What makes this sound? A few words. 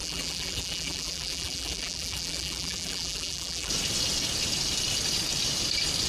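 liquid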